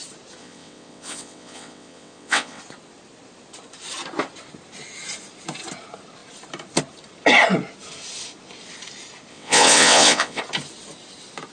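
Paper being handled on a tabletop: light rustles of scrapbook paper and a couple of sharp knocks as a tearing ruler is set down, then a short tearing noise near the end as a strip of paper is ripped.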